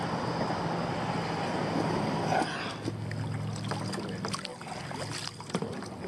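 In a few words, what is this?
fish splashing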